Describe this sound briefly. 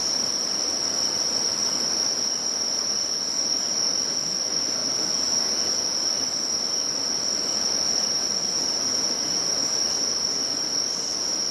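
Steady high-pitched chorus of insects at dusk, one continuous shrill note, over the even rush of a fast-flowing river.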